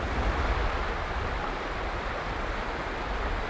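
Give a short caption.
Mountain stream rushing over rocks: a steady rush of water.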